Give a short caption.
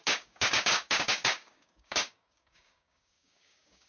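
Fireworks going off in a small wooden room. First comes a quick string of firecracker bangs.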